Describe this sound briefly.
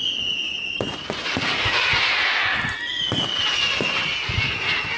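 Aerial fireworks: a string of sharp bangs from bursting shells.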